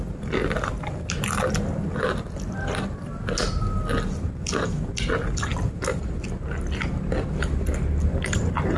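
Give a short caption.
Person chewing a mouthful of rice up close.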